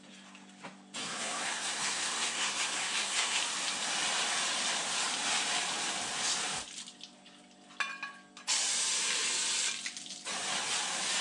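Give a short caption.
Water spraying hard from a hose spray gun onto a stainless steel milk filter housing in two long bursts.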